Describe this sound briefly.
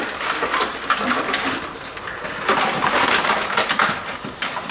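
A bundle of empty plastic bottles rattling and crinkling, with scuffs and clicks from climbing over rock. The knocks and crackles come at irregular moments.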